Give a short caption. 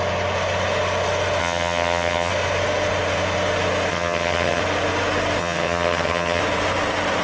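Large tractor's diesel engine running steadily under load, pulling a disc harrow through stubble.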